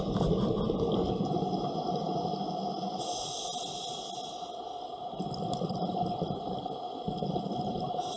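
Underwater sound of scuba breathing: a rush of exhaled regulator bubbles about every five seconds, about three seconds in and again near the end, over a steady tone.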